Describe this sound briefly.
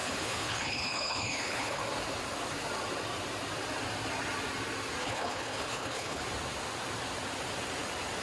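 Steady rush of splashing and spouting water in an indoor waterpark pool, from fountains and slides.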